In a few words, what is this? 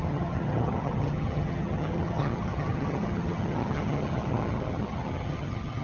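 engine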